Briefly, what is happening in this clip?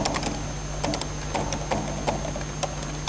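Typing on a laptop keyboard, faint.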